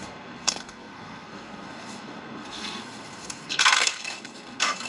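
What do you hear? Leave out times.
Steel brick trowel scraping and clinking against mortar, the mortar board and bricks as a wall is laid.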